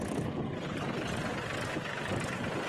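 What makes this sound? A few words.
tractor engine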